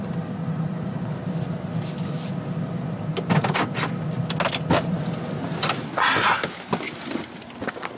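Car engine running at low speed while the car is parked, with several sharp knocks and clicks from inside the cabin. The engine hum drops away near the end.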